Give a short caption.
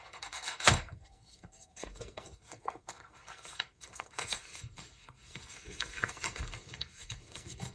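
Paper rustling and crinkling as a folded paper envelope card is pulled open and unfolded by hand.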